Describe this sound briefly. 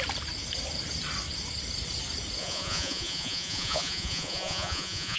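A steady high-pitched chorus of night insects, with short irregular splashes and knocks of water and a large basin handled in a shallow river.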